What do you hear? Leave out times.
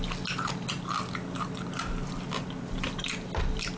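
A person chewing and eating spicy fish cake, with wet mouth clicks and wooden chopsticks tapping and scraping in a plastic food container. A steady low hum runs underneath.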